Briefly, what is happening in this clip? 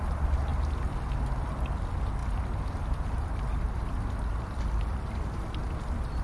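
Wind buffeting the microphone: a steady low rumble under an even outdoor hiss.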